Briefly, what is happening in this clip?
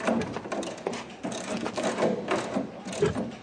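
Socket ratchet wrench clicking in quick strokes as it is worked back and forth on a bolt at the go-kart's motor bracket, letting the motor down to slacken the drive chain.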